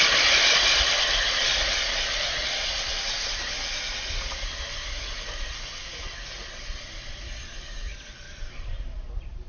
Soundscapes > Urban
Small, cheap, manual rotary mower making several passes on a small lawn. You hear the stereo sound of the mower going by several times. You can hear a bird chirping at the beginning, a car passing by at one point, then a neighbor's air conditioner starting up near the end. There's a bit of wind noise in the quieter sections. No EQ, Compression, or other processing was used. Please consider commenting and letting me know if you use this in a published work. I would like to hear it.